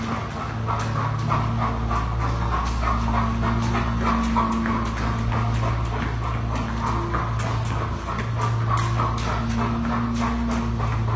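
German Shepherd panting steadily while walking at heel, with many light clicks and taps from feet on the floor, over a low steady hum.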